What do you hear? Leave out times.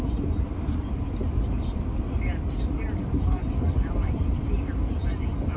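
Steady road noise inside a moving car: a low, continuous rumble of engine and tyres on the road.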